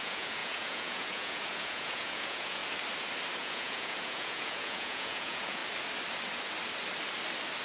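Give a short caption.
Steady rainfall on woodland leaves and rocks, an even hiss with no let-up. A few soft low thumps come through.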